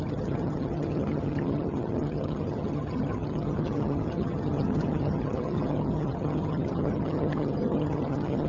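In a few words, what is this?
ship wake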